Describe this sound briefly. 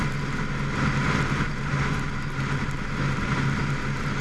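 A vehicle's engine runs at a steady cruise, heard with road noise from a camera on the hood; the drone holds an even pitch throughout.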